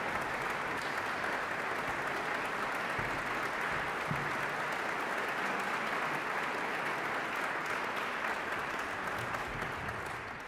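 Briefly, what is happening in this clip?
A short, loud swell of orchestral playing, cut off abruptly.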